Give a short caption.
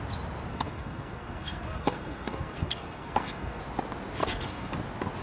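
Tennis balls struck by rackets and bouncing on a hard court during play: a string of sharp pops and thuds.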